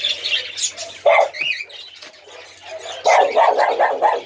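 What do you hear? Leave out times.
Small dogs yapping and barking in short outbursts, about a dozen times, over constant high chirping of birds.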